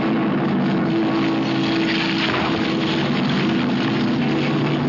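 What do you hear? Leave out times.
A giant metal bell rolling and tumbling down a rocky hillside: a continuous heavy rumble with sustained low humming tones.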